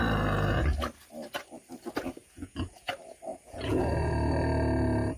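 Adult sow grunting: a long, drawn-out grunt, then a quick run of short grunts while she roots with her snout, then a second long grunt near the end.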